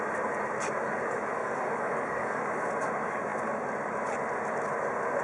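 Diesel engine of a parked Rosenbauer Panther airport crash tender idling with a steady, unchanging noise.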